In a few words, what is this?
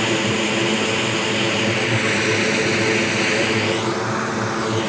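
fume extractor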